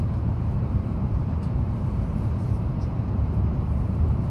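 E5 series Shinkansen running at speed, heard inside the passenger cabin as a steady low rumble of running noise.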